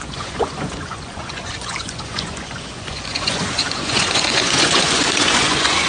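Wooden canoe paddle dipping and stroking through river water, with trickling and dripping water; the splashing gets louder about three and a half seconds in.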